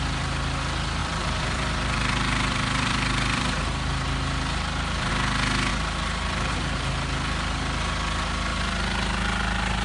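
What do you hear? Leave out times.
Agrison mini excavator's engine running steadily while the boom and bucket dig.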